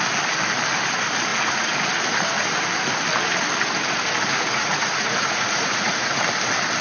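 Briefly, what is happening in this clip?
Tiered fountain running, its thin jets and streams of water splashing steadily into the basin below.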